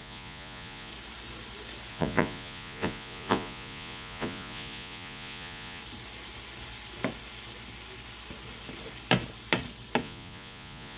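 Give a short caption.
Diced chicken and vegetable filling sizzling steadily in a pan while a utensil stirs it, with sharp knocks and clicks of the utensil against the pan at irregular intervals.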